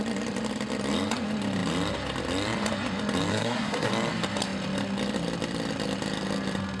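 Outboard motor running with a steady hum, revved up and down several times in quick succession in the middle, with some clattering.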